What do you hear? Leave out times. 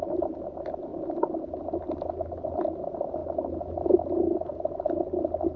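Muffled underwater ambience.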